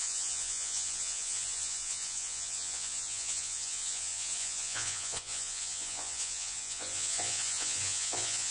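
Chopped onion sizzling in hot oil with cumin seeds in a nonstick pan. From about four and a half seconds in, a wooden spatula stirs it with small knocks against the pan, and the sizzle grows louder near the end.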